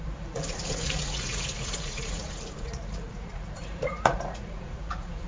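Wash water poured off soaked urad dal from a steel pot, splashing for about two seconds, then a sharp clink of the steel pot set down about four seconds in.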